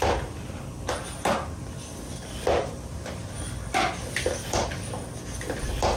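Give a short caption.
Hand tyre pump being worked to inflate a bicycle tyre towards 65 PSI.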